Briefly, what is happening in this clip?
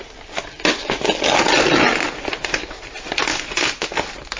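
Heavy brown kraft wrapping paper being torn and crumpled as it is pulled away from a cardboard box. The rustling comes in irregular bursts, a few of them louder than the rest.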